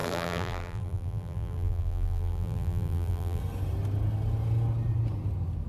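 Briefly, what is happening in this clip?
A few knocks.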